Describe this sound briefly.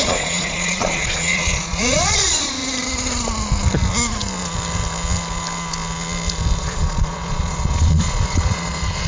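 HPI Bullet MT 3.0 nitro RC monster truck's small two-stroke glow engine (Nitro Star F3.0) revving up and down as it is driven, its whine rising and falling again and again.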